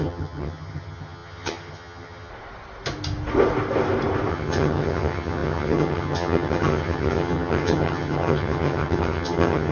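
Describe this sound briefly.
Huwa Deluxe 65 drum washing machine in its wash action: the Hanning wash motor turns the drum with a steady hum while the laundry tumbles.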